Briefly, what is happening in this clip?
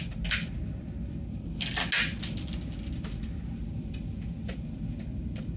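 A tabby cat pawing and batting a cat toy on a suction-cup stand on a plastic tray.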